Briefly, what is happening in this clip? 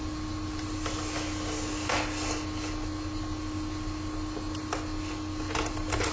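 A few light plastic knocks and clicks as laptop parts are handled and set down on a desk.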